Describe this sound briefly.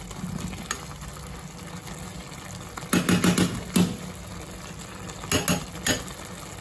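Metal spoon stirring cooked rice in a metal pot, knocking against the pot's side.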